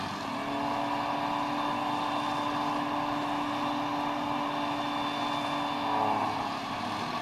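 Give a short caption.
Claas Jaguar 940 forage harvester running under load while picking up and chopping grass: a steady machine drone with a held whining tone.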